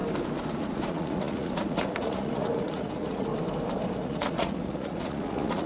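Steady outdoor background noise, like distant traffic or wind, with a few sharp clicks about two seconds in and twice more near the end.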